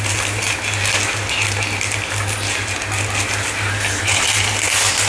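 White plastic courier mailer crinkling and rustling as it is cut open with scissors and handled, in scattered small crackles that grow busier near the end. A steady low hum runs underneath.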